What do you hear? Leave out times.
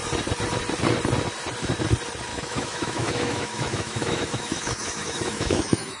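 Electric drill driving screws into the edge of a folding accordion door.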